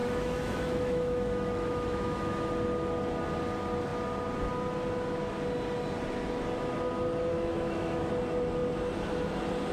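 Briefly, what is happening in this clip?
Claas Jaguar 970 self-propelled forage harvester chopping standing maize at full throttle right alongside, a loud steady machine sound with a constant whine, mixed with the tractor's engine hauling the silage trailer.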